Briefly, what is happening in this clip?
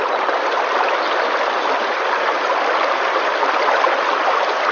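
Shallow stream running over rocks and pebbles: a steady water sound.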